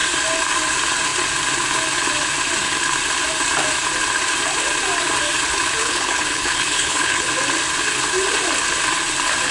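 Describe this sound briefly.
Chopped vegetables with ground pork cooking in a covered wok, a steady low sizzling and bubbling under the metal lid.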